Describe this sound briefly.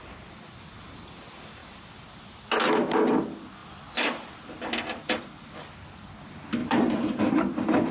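Metal clanking and rattling in uneven bursts.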